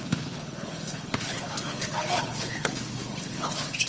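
Basketball dribbled on an outdoor concrete court: a few separate sharp bounces, with faint shouting voices in the background.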